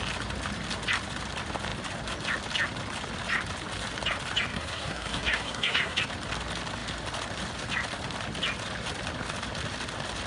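Frogs croaking from the pond: short, separate calls scattered irregularly, some coming in quick runs of two or three.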